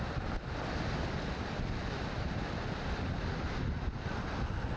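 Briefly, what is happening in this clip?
Heavy wind noise buffeting a helmet-mounted microphone on a moving motorcycle, a loud steady rumble with the bike's running noise underneath.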